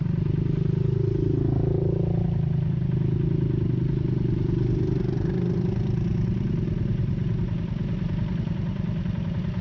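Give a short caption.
Dual-sport motorcycle engine running steadily while riding.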